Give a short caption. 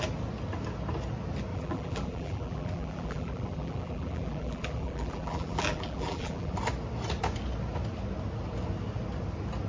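Sparse metallic clicks and clinks of a cassette deck's tape transport and chassis parts being handled and fitted together, with a few sharper knocks scattered through, over a steady low background rumble.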